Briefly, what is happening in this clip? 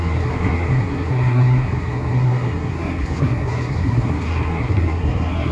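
Belarus tractor's diesel engine running steadily while towing a trolley loaded with threshed wheat.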